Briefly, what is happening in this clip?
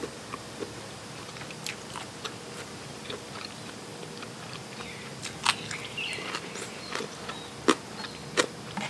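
Close-miked eating: chewing and biting with short crisp crunches and wet clicks from a mouthful of rice-vermicelli salad with raw shrimp and crunchy bitter gourd.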